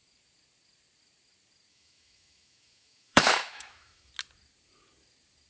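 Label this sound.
revolver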